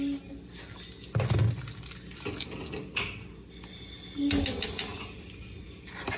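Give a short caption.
Hands working seasoning into raw chicken breasts, with wet squishing and slapping of the meat.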